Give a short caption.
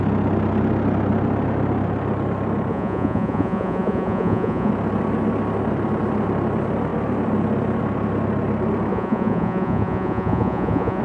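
Small farm tractor's engine running at a steady speed while driving a PTO-shaft hay rake, heard from the driver's seat.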